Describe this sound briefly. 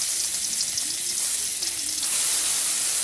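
Tomatoes sizzling and crackling in hot oil in a steel wok, a steady loud hiss.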